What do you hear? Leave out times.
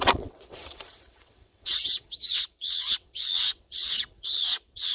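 Hand-held fox caller squeaking.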